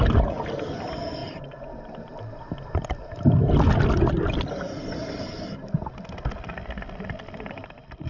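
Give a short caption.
Scuba diver breathing through a regulator underwater.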